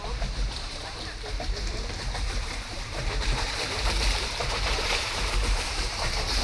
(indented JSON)
{
  "title": "Neckar in Tübingen - late summer activities on the Neckar river in Tübingen",
  "date": "2019-09-15 17:25:00",
  "description": "Spätsommeraktivitäten auf dem Neckar in Tübingen: Stocherkähne, Tretboote, Stehpaddler, Ruderboote. Kleine (aber laute) Leichtflugzeuge.\nLate summer activities on the Neckar river in Tübingen: Punting boats, pedal boats, paddlers, rowing boats. Small (but loud) light aircraft.",
  "latitude": "48.52",
  "longitude": "9.05",
  "altitude": "328",
  "timezone": "Europe/Berlin"
}